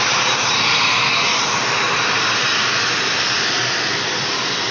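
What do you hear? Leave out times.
ATR 72 turboprop engine and propeller droning steadily as heard inside the cabin while the plane rolls along the runway.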